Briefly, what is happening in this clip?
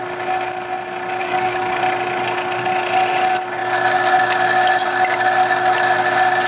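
Scattered clicks and knocks of wooden parts being handled on a workbench.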